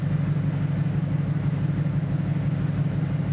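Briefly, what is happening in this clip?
Ship's engine running with a steady low drone and a fast, even pulse.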